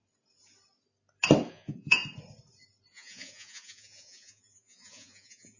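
Two sharp glassy clinks, about a second and a half and two seconds in, then a fast, even, scratchy ticking as pepper is dispensed over mackerel pieces in a glass baking dish.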